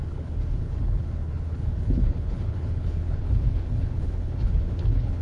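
Car driving at road speed, heard from inside the cabin through a dashcam: a steady low rumble of engine and tyres, with a light thump about two seconds in.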